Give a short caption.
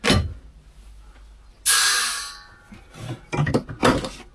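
Workshop rummaging: scattered knocks and clunks of things being moved and put down, like doors and drawers.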